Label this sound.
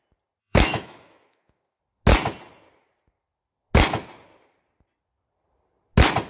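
pistol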